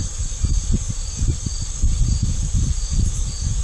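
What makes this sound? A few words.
insects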